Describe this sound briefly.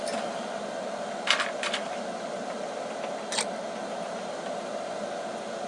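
Ice cubes in an ice-water bath giving scattered sharp clicks and crackles as they crack and settle around a glass beaker. A steady hum runs underneath.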